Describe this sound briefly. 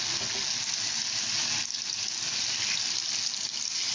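Seasoned, flour-coated tofu balls deep-frying in hot oil in a wok: a steady, dense sizzle of bubbling oil.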